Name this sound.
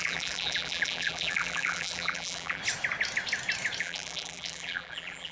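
bird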